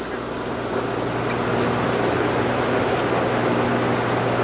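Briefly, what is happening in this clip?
Low, steady drone of an aircraft engine overhead, growing gradually louder.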